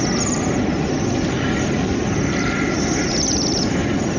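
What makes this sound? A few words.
bird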